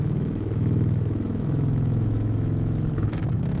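Harley-Davidson V-twin motorcycle engine running under way, its pitch dipping and rising several times as the throttle is rolled off and on. A short click sounds a little after three seconds in.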